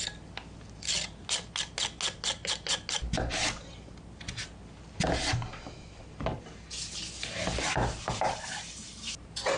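Chef's knife chopping on a wooden cutting board: a quick run of about five chops a second, then slower single cuts and some rubbing strokes as the blade works through a firm root vegetable.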